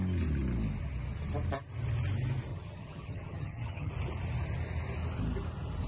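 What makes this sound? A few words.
diesel engine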